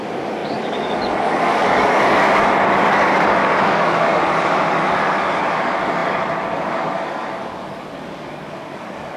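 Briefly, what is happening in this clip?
A vehicle passes by.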